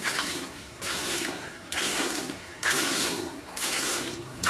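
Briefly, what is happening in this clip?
Cow being milked by hand.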